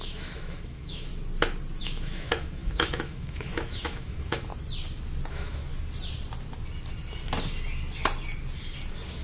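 Small screwdriver turning out the screw of a plastic toy RC remote's battery cover, with scattered small clicks and scrapes of metal on plastic. Faint high chirps falling in pitch repeat about every second through the first half, and a short voice sound comes near the end.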